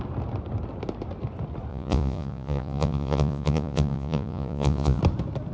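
Aerial fireworks bursting overhead: a rapid, irregular series of sharp bangs and crackles over a steady low rumble.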